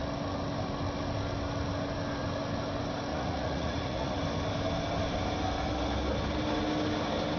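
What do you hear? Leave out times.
Cyclematic CTL-618EVS tool room lathe's variable-speed spindle running as its speed is turned up to about 3000 RPM and back down.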